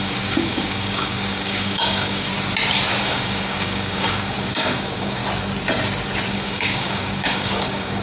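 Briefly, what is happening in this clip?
Long beans, bell pepper and lobster balls stir-frying in a nonstick pan with a steady light sizzle, a spatula scraping and tapping against the pan.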